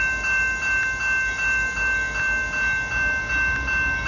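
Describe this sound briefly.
BNSF freight train led by GE C44-9W diesel locomotive #5103 approaching.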